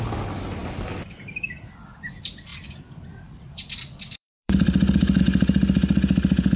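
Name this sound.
motorcycle engine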